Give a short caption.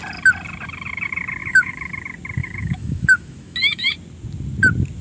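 Crakes (burung tikusan) calling.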